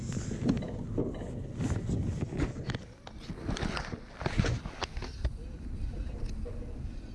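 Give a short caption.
Alpine coaster sled running down its steel rail track: a steady rumble from the wheels with frequent clicks and knocks, and wind on the microphone.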